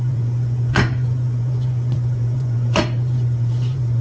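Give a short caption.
Kitchen knife chopping through button mushrooms onto a wooden cutting board.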